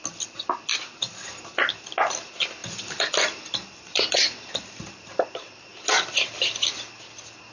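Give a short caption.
Playing cards being picked up off a glass tabletop and squared into a deck.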